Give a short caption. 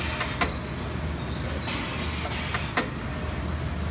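STEEN ST 828 poultry drumstick deboning machine running over a steady low hum.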